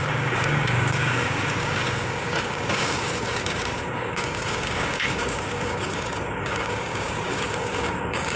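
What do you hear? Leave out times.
Electric arc welding on a steel barrier: a steady crackling hiss from the arc, with scattered sharper pops.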